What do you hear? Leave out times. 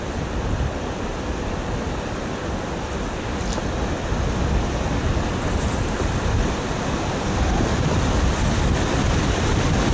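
Whitewater rushing around an inflatable raft as it runs a class III river rapid, with wind buffeting the microphone.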